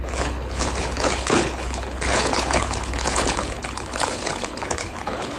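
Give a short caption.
Clear plastic packaging crinkling and rustling as it is handled and chair parts are pulled out of it, with paper rustling as well.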